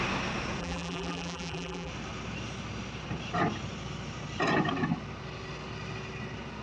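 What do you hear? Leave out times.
Matador Shantui hydraulic excavator working, its diesel engine running under load while the bucket digs into soil.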